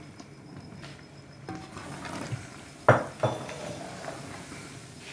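Powdered mung dal pouring into a metal pot of ghee-roasted semolina, then a spoon stirring and scraping the mixture. The spoon knocks sharply against the pot with a ringing clank about three seconds in, and once more just after.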